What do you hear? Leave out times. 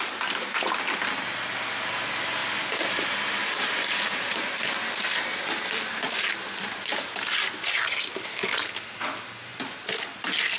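Metal ladle and knife clinking and scraping against a stainless steel bowl as sour fruit is sliced and tossed with chili sauce: irregular sharp clinks and knocks.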